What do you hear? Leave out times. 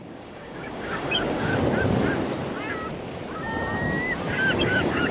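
Surf washing on a shore, fading in, with a flock of birds calling over it in many short chirps and squeals and one longer whistled note.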